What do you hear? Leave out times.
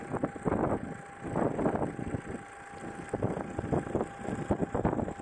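Strong blizzard wind buffeting the microphone in irregular loud gusts.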